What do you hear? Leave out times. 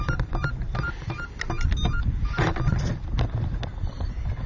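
Sound picked up on board a radio-controlled car driving over gravel.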